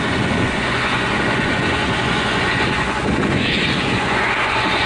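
A steady engine drone, like heavy machinery running, holding at an even level throughout.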